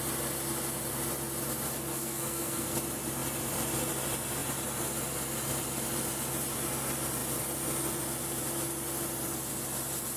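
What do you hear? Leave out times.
Air plasma cutter with a non-pilot-arc contact torch cutting steel plate: a steady hiss from the arc and its air jet. Under it runs the steady hum of a sawdust extraction blower drawing air down through the table.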